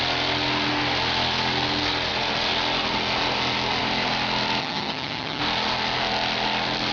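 Electric Vibracussor percussion therapy device running steadily, a motor hum with a buzzing hiss, while held against a dog's lower back to ease muscle spasm.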